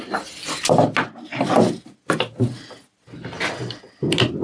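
Plywood pieces knocking and scraping against each other and the bench as a stack is tapped into alignment, with a few irregular wooden knocks, then a one-handed bar clamp is set against the stack near the end.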